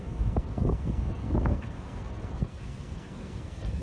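Wind buffeting a phone's microphone on a cruise ship's open deck: a low, gusty rumble that rises and falls.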